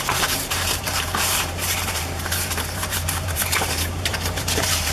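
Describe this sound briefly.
Old, dry book page being torn by hand around a small illustration.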